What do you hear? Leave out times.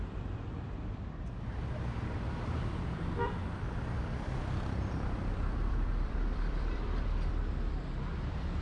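Street traffic: a steady wash of passing cars.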